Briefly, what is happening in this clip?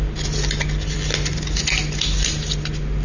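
Cardboard packaging box being handled and opened by hand: flaps and paperboard rustling, scraping and sliding as the padlock and its insert are pulled out, with a few sharper clicks and taps. A steady low hum runs underneath.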